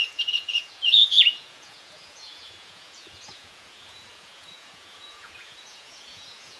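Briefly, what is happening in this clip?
Male Narcissus flycatcher singing: a long run of quickly repeated clear whistled notes.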